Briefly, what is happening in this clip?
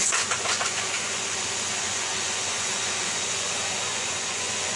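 Numatic James tub vacuum cleaner running steadily, its hose being worked over a fleece blanket.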